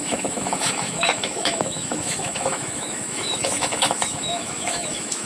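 Puppies suckling at their mother's teats: faint, irregular wet smacking and clicking of sucking mouths, a few clicks a second at most, with small soft vocal sounds among them.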